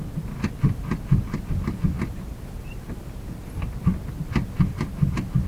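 Light mechanical clicks and knocks from the cockpit controls being worked by hand, about four or five half a second in two runs with a short pause around two and a half seconds in.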